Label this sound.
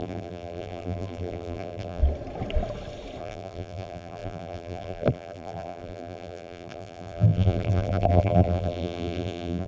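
scuba bubbles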